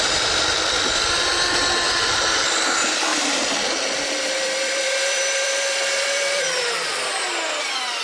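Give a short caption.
Electric drill with a paddle mixer running steadily, stirring filler into two-part casting resin in a plastic bucket.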